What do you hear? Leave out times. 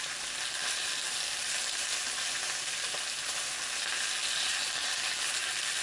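Starch-dusted pork loin slices frying in oil in a frying pan, sizzling.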